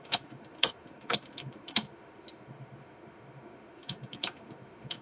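Irregular clicks and taps of a computer keyboard and mouse being worked: a run of keystrokes over the first two seconds, a pause, then another short run about four seconds in.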